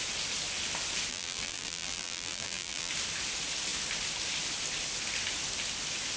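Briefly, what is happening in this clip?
Heavy rain falling steadily, an even hiss with no thunder.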